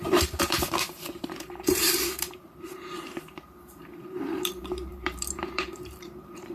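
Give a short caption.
Someone eating up close, chewing.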